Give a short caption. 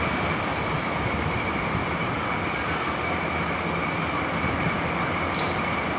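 Diesel locomotive idling at a standstill at the head of a container freight train: a steady engine rumble with a steady high whine over it.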